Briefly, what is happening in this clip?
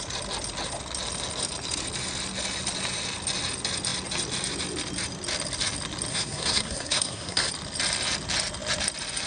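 Wilesco D36 toy live-steam road roller running and driving along under its own steam: a fast, even mechanical clicking and rattling from its small steam engine and gear drive over a steady hiss.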